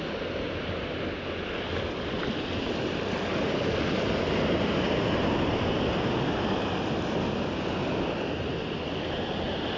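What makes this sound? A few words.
surf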